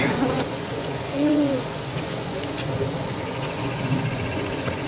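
Insects singing a steady, high-pitched drone. A short, faint rising-and-falling hum comes about a second in.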